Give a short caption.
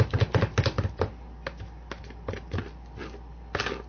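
Two plastic spatulas chopping and scraping a freezing mixture on the cold metal plate of a rolled ice cream pan.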